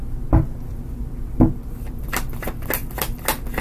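Tarot deck shuffled in the hands: two single card taps, then from about halfway a quick run of flicking card clicks, about five a second.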